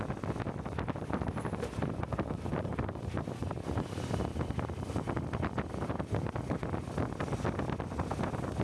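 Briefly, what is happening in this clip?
Steady wind rushing over a helmet-mounted microphone while riding a Honda Cub-series 125 cc motorcycle, with the bike's engine and road noise underneath.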